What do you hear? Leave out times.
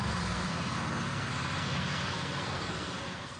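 A motor vehicle passing nearby.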